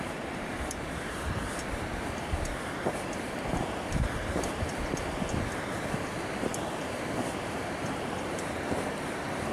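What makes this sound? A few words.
river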